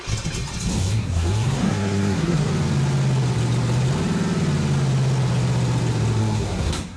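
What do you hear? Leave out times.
Freshly built Chevrolet 350 small-block V8 with a solid-lifter cam, on an engine test stand.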